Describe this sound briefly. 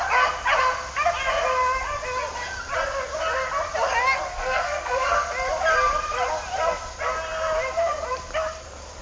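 A pack of rabbit-hunting hounds baying and yelping on a chase, many voices overlapping.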